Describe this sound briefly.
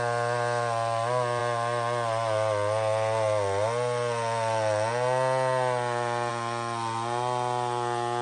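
McCulloch 797 two-stroke chainsaw with a .404 chain cutting through a large log at full throttle, its pitch wavering as the load changes.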